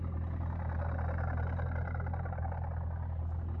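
A vehicle engine idling, a steady low hum throughout, with a soft rustling noise over it for a couple of seconds in the middle.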